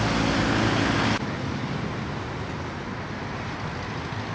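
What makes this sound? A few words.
motor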